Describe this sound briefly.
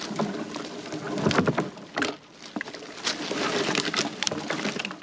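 Dry spruce twigs and branches crackling and snapping, with rustling footsteps through the needle litter of the forest floor.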